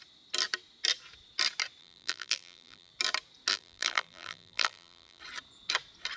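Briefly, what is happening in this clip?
A pair of whitetail deer antlers being rattled together in bursts of clacking and grinding as the tines are struck and twisted against each other, imitating two bucks fighting during the rut.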